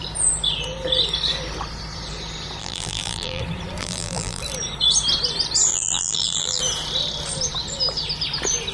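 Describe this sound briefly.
Small birds singing and chirping in short repeated bright phrases, with a steady low hum underneath.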